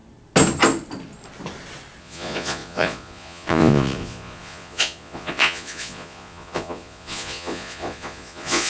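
Office door: a sharp click as it opens about half a second in, then a loud slam shut about three and a half seconds in, the loudest sound. Smaller knocks and rustles follow, with papers shuffled on a desk near the end.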